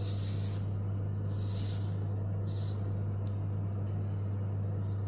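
Vegetable peeler scraping down white asparagus spears in several short strokes, the strongest near the start and around one and a half seconds in, over a steady low hum.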